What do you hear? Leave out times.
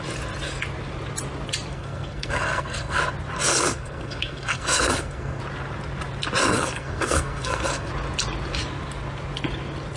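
A person slurping and chewing sweet potato glass noodles in hot-and-sour broth, close to the microphone: short wet slurps come in clusters with softer chewing between them, over a steady low hum.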